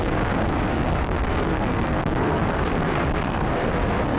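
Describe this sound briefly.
Motor scooter riding along a road: a steady engine drone under loud, constant wind rush on the microphone, with no change in pace.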